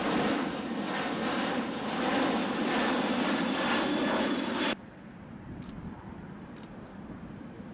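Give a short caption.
Jet engines of a C-17 Globemaster III transport running with a steady, even roar.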